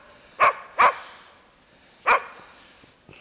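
A dog barking: four short, sharp barks, the second and third close together, the last about two seconds in.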